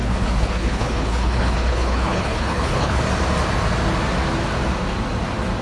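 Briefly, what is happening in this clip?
Steady low rumble of city road traffic, with vehicle engines running nearby.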